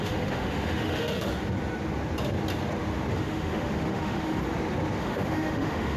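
Escalator running: a steady mechanical rumble, with a few sharp clicks.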